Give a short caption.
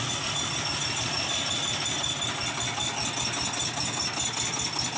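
Electric starter cranking a paddy-field boat tractor's 20-horsepower single-cylinder diesel engine.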